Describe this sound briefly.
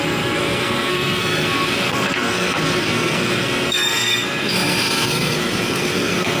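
Sliding table panel saw (a 315 Elite S) running steadily, with a constant whir and hum from its spinning circular blade.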